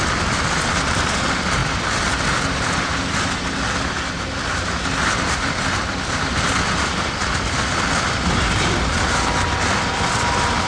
07.01.2009 22:40 the regular ICE train had to be replacesd because of frozen breaks. the replacement train was an old one from the 80s, which you don't see very often nowadays. it has doors and windows which you can or have to open by hand. here are some charateristic sounds of this kind of train.